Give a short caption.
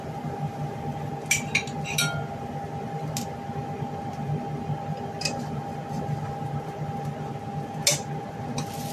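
Kitchenware clinking: a fork and a glass pan lid knock against a plate and a wok in a few separate clinks.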